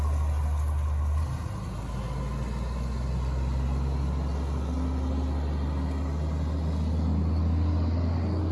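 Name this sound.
fire truck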